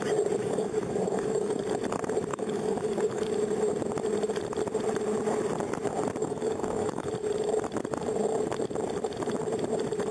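Steady noise of a bicycle ride picked up by a handlebar-mounted camera: wind and road rush with a constant droning hum.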